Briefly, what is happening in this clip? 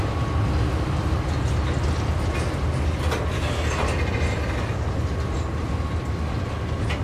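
Freight train boxcars rolling past at steady speed.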